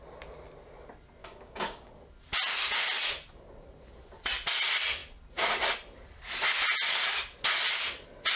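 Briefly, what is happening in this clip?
Compressed-air blow gun fired in repeated blasts into the brake-line port of a motorcycle rear brake master cylinder, trying to blow the piston out.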